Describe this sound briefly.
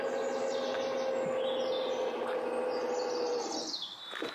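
Audi Q7's electric swivelling tow bar retracting.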